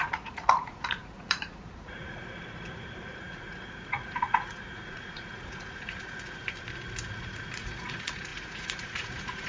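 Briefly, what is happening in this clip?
Tofu cubes sizzling in oil in a square frying pan, with metal tongs clicking against the pan as the cubes are turned.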